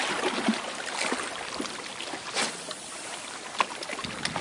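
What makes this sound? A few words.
waves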